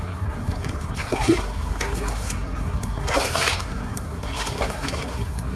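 Water splashing as a hooked carp thrashes at the surface near the landing net, the loudest splash about three and a half seconds in, over a steady low rumble.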